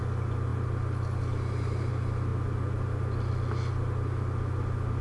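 A steady low hum with faint hiss, unchanging throughout, under a pause in the narration; no speech.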